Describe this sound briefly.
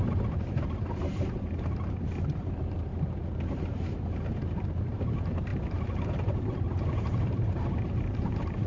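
Busy city street ambience: a steady low rumble of traffic with people talking in the background.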